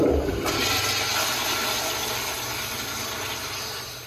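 American Standard Afwall toilet flushing through its commercial flushometer valve. It opens with a sudden loud burst of water, then runs as a steady rush of water swirling through the bowl that slowly tapers off.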